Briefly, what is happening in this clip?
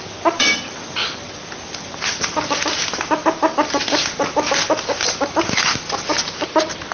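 Six-week-old ferret kit dooking.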